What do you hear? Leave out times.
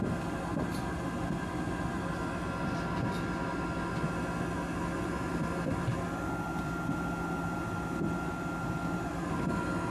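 Steady running noise of a moving vehicle heard from inside, a low hum under a high steady whine.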